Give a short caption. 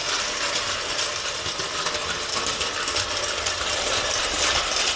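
Schoenner gauge 2 tinplate live-steam locomotive running on tinplate track: a steady, fast mechanical clatter of its small steam engine and wheels.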